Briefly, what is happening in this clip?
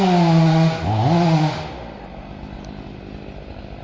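Chainsaw cutting at the base of a dead tree being felled.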